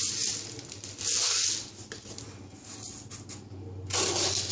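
Dry split biuli dal (urad lentils) poured from a plastic jar into a ceramic mug, rattling and hissing in a few short pours.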